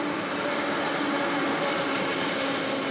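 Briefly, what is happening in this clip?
Moscow Metro 81-717/714 'nomernoy' train pulling into the platform: a loud, steady rumble of wheels on rails with a motor tone that slowly falls in pitch as the train slows.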